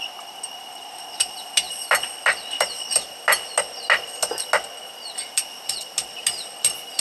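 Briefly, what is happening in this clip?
A steady high insect drone runs under irregular sharp clicks and clinks.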